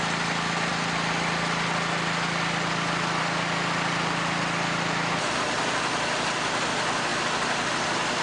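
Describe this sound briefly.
Steady farm machinery: a semi truck's diesel engine idling close by and a grain auger running as grain pours into the truck's hopper trailer.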